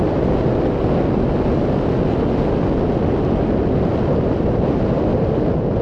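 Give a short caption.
Wind buffeting the microphone of a bicycle-mounted camera while riding, a loud, steady low noise with no break.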